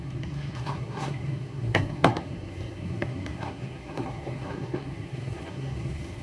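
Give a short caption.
Handling clicks and knocks of hard plastic: a keyless drill chuck set down into its slot in a plastic tool case and the rotary hammer lifted out.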